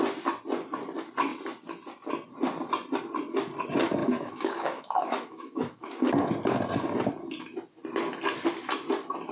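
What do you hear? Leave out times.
Close-miked chewing and lip-smacking of red-sauced chicken, with frequent wet, sticky clicks of mouth and sauce, mukbang-style.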